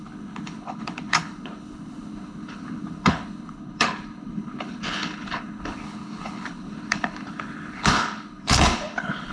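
Sharp plastic clicks and snaps, a handful spread out, the loudest two near the end: the snap-in clips of a Lenovo Legion 5 laptop's plastic bottom cover popping loose as it is pried and pulled off.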